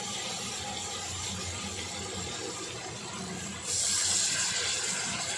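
Marinated chicken leg pieces sizzling as they shallow-fry in hot oil and butter. About three and a half seconds in, the sizzle turns suddenly louder and brighter as a piece is turned in the pan.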